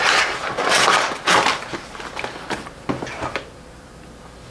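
Crinkling and rustling of plastic snack packaging as it is handled, in a run of bursts that stops about three and a half seconds in.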